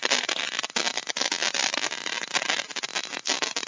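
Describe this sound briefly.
Compact wood router running and cutting a deep mortise: a steady, dense cutting noise with a crackle of chips, dipping briefly a few times.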